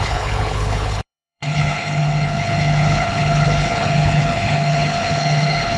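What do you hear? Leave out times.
Fire truck engine and pump running steadily at the fire scene.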